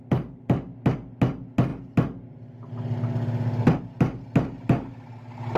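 A hammer striking a flathead screwdriver used as a punch, driving a metal wedge down into the top of a walnut hammer handle: quick even blows about three a second, a pause of over a second, then four more blows and one last one near the end.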